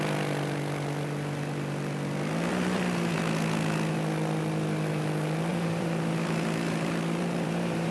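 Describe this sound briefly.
Paramotor engine and propeller running steadily in flight.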